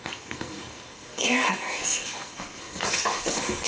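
Short whispered phrases from a person, twice: about one and a half seconds in and again near the end.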